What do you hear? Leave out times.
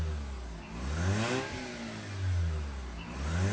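Mazda RX-8's twin-rotor Renesis rotary engine revved in about a dozen short blips, each climbing to around 3,000 rpm and falling back toward idle. With a new crankshaft position sensor, plugs and coils fitted, it sounds fine at this moment.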